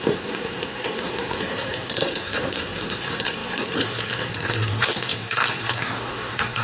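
Small metallic clicks and ticks from unscrewing the little screw that holds a six-ring binder mechanism, with a cluster of louder clicks about four and a half to five and a half seconds in.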